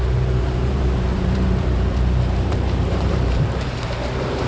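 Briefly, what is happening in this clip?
Boat's outboard motor running slowly, a steady low hum, with wind on the microphone.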